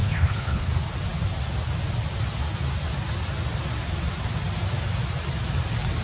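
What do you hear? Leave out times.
Steady, high-pitched insect chorus.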